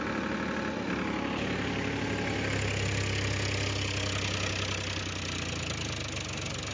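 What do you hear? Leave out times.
Powertrac Euro 50 tractor's diesel engine running steadily under load, driving a wheat thresher through the PTO, with the thresher's drum and blower whirring and hissing as it blows out chaff.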